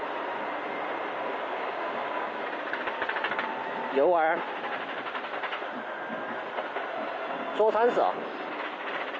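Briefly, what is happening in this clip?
Rally car at speed on a hill climb, heard from inside its stripped, roll-caged cabin: a steady drone of engine and road noise, with two short voice calls of pace notes cutting through it.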